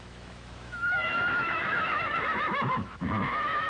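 A horse whinnying twice: a long wavering call that falls in pitch, then after a brief break a second, shorter one.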